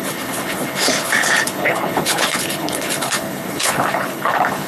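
Room noise with scattered light clicks and taps, the two sharpest a little past the middle, and faint voices in the background.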